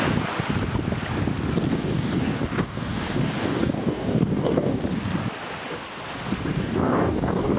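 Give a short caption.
Wind buffeting the microphone in several long gusts of low rumble, over the wash of small waves in shallow surf.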